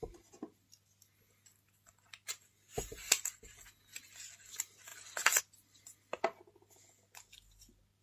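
Small utility knife cutting into packaging at close range: a cluster of sharp clicks and scrapes starting about two and a half seconds in and ending about three seconds later, with quiet before and after.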